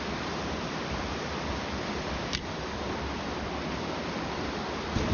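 Steady rush of a small waterfall and stream splashing into a rocky pool, with a single sharp click about two and a half seconds in.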